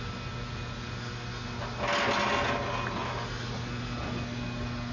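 Steady low hum, with a brief rustling scrape about two seconds in.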